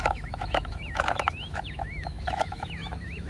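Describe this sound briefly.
Plastic clicks and knocks as toy wheels are handled and pressed onto a plastic toy off-road car.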